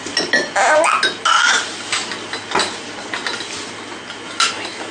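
Scattered light clinks and knocks of cups and spoons, with a short vocal sound about one and a half seconds in, the loudest moment; single clicks follow near three and near four and a half seconds.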